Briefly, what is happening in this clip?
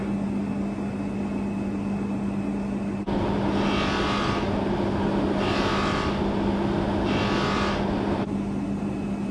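Bench polishing motor running steadily with a soft buffing mop, polishing an acrylic (plexi) watch crystal to remove scratches.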